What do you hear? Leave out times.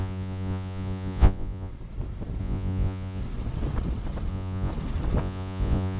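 1924 Bullnose Morris Cowley's four-cylinder engine running steadily as the car drives along the road, heard from inside the open tourer with wind buffeting the microphone. There are a couple of brief clicks or knocks.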